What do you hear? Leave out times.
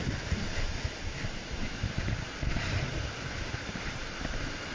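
Shallow mountain stream rushing steadily over rocks and small cascades, with a few low bumps of wind and handling on the microphone.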